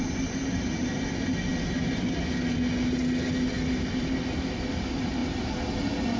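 Electric train running: a steady rumble with a low hum and faint whining tones above it.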